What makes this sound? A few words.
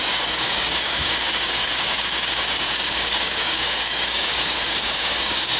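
room tone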